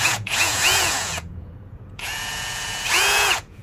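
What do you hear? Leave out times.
Parkside Performance cordless stubby impact wrench run with no load in three trigger pulls: its motor gives a high whine.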